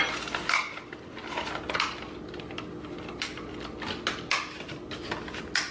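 Clear plastic clamshell container of cherry tomatoes being opened and handled: a string of short, sharp plastic clicks and light knocks at irregular intervals as tomatoes are picked out onto the counter.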